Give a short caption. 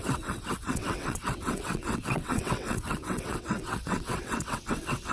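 Bow drill at work: a wooden spindle, turned by a bow strung with wild dogbane cordage, grinding in the socket of a wooden hearth board to make fire by friction. Steady, fast back-and-forth rubbing strokes.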